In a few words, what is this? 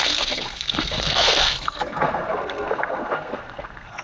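kayak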